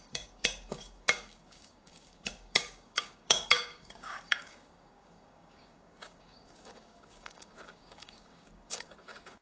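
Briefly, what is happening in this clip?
Utensils scraping and knocking against a glass mixing bowl and an air fryer basket as kimchi fried rice is scooped and spread: clusters of sharp clicks and taps.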